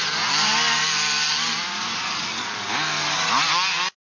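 Small two-stroke petrol engines of several large-scale RC off-road buggies racing, revving up and down through the corners. The sound cuts off suddenly about four seconds in.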